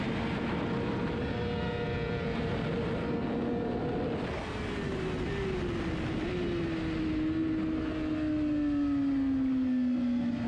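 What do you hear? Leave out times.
600-class superbike engine at race pace, heard onboard over steady wind rush.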